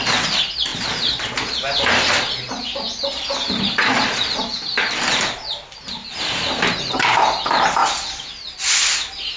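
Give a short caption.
Semicircular hand scoops scraping dung and straw off an earthen cattle-shed floor: a run of irregular scrapes and knocks.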